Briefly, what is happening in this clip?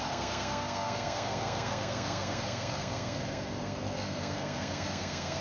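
Lippel PDU 260 D brush chipper's diesel engine running steadily under load while leafy branches are fed into its cutting system and shredded.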